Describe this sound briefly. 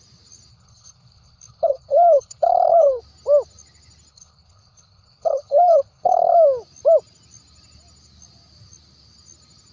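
Spotted dove cooing.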